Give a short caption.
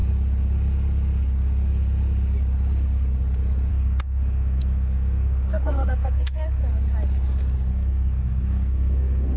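Steady low drone of a car's engine and road noise heard inside the cabin, with a couple of brief knocks early on.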